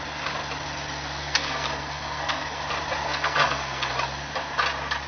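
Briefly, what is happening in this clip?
Komatsu PC40-7 mini excavator's diesel engine running steadily.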